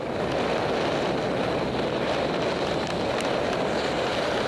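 Steady wind rush on a Contour action camera's microphone while riding a bicycle along a road, mixed with road noise, with two faint ticks a little after three seconds in.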